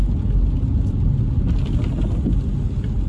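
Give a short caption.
Inside a car driving on a wet road in the rain: a steady low rumble of road and engine with a hiss of tyres on wet pavement.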